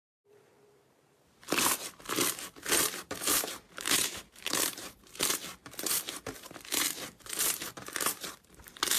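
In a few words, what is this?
slime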